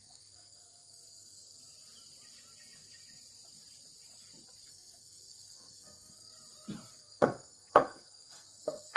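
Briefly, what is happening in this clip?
Steady, high-pitched chorus of insects such as crickets, with a few faint ticks.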